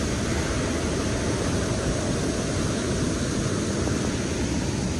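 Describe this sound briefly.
Steady rush of water as the Berdan River pours over the Tarsus Waterfall and through rocky rapids.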